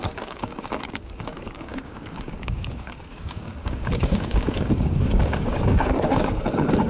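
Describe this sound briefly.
Transition Sentinel full-suspension mountain bike riding down a dirt forest trail: tyres rolling over dirt and roots, with many small knocks and rattles from the bike.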